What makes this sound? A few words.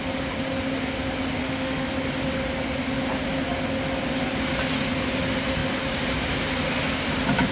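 workshop machinery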